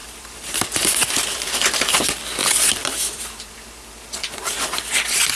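Trading cards being handled and laid down, with a string of sharp taps and clicks in the first half and softer rustling near the end.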